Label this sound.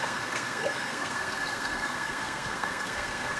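ambient noise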